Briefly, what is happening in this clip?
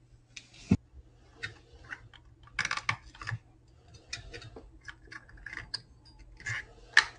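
Scattered light clicks and scrapes of hand tools, a pair of side cutters among them, against the plastic case and circuit board of an opened lithium-ion tool battery pack.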